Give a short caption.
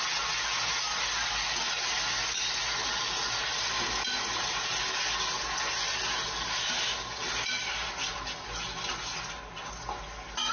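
Chicken marinated in tomato sauce sizzling as it drops into a hot frying pan, the sizzle slowly dying down. A spatula scrapes and clinks against a stainless steel bowl.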